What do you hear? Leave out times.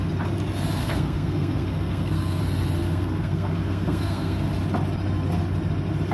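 Hitachi UH083 long-arm excavator's diesel engine running steadily under working load as the boom and bucket dig, with a few short sharp knocks from the bucket and arm.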